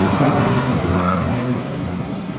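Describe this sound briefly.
Pack of quarter midget race cars with single-cylinder Briggs & Stratton Animal engines running around a small oval.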